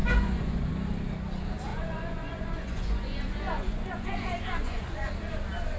Xinyi Rd., Xizhi Dist., New Taipei City - Traditional markets
New Taipei City, Taiwan, 4 November 2012, ~07:00